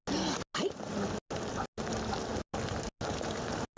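Wheels of a dog-pulled rig rolling on wet pavement in the rain, a steady noisy hiss with a faint low hum. A brief gliding whine rises and falls about half a second in. The sound cuts out in short gaps several times a second.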